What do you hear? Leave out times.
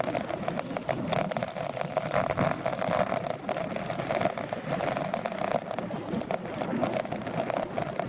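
Mountain bike rolling along a dirt fire road: a steady rush of knobby tyre noise and wind on the microphone, with small knocks and rattles as it runs over bumps.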